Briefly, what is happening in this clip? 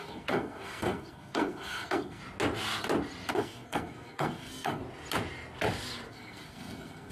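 A steel sheet cut from an oil drum being pounded flat with a long-handled iron tamper.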